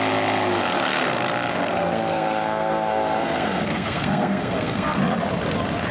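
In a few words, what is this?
motorcycle engine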